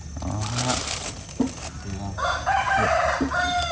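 A rooster crowing once, a single call of about a second and a half, in the second half.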